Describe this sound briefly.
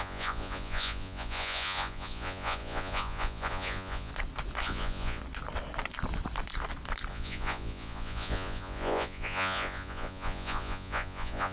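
Close-miked eating sounds of a person biting and chewing sauce-covered fried chicken and rice eaten by hand, a steady stream of small wet clicks, smacks and crunches.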